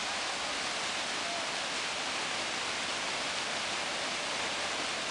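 Wide waterfall of many streams falling down a rock cliff and cascading over boulders: a steady, even rush of falling water.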